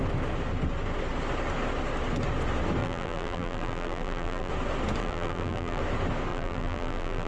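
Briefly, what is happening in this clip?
Heavy rain pattering on a car's roof and windshield, heard from inside the cabin: a steady, dense patter of drops.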